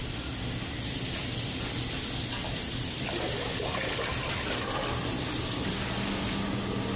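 Water poured from a plastic pitcher into a partly filled stainless steel stockpot, splashing into the water for a couple of seconds from about two and a half seconds in. The pot is being topped up as a sous vide water bath.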